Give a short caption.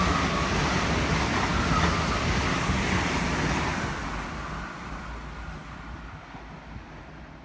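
Irish Rail diesel intercity train passing through the station at speed.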